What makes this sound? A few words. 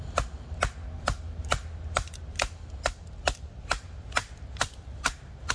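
wood batoning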